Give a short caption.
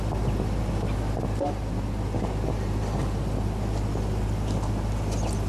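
Steady low rumble.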